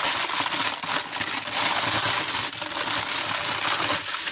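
Clear plastic packaging crinkling and rustling continuously as a sleeve of small bagged diamond painting drills is handled and pulled open.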